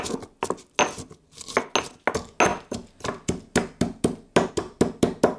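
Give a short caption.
Stone pestle pounding sliced red chilli, garlic and rock salt in a heavy black stone mortar, crushing them into a paste.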